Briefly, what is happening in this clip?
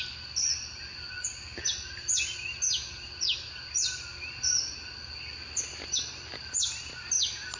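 Morning birdsong.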